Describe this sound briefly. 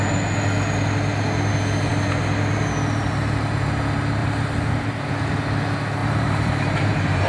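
High-reach demolition excavator working: its diesel engine runs steadily under load, and a high hydraulic whine rises and falls several times as the crusher moves.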